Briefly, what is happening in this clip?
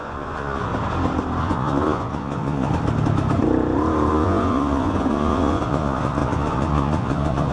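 KTM EXC two-stroke enduro engine, heard from on board, revving up and down over and over as the throttle is opened and closed, with brief drops in loudness between pulls.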